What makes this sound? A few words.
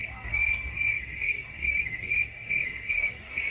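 cricket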